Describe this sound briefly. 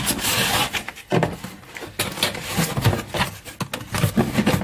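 Cardboard packaging being handled and a hard plastic tool case slid out of it: irregular rubbing and scraping of cardboard against plastic, with scattered knocks and clicks.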